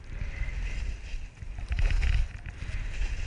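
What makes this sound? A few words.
skis on snow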